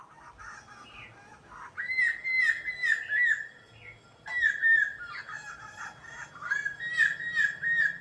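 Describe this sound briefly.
Stork-billed kingfisher calling.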